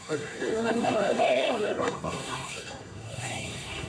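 People talking in the street, their words indistinct.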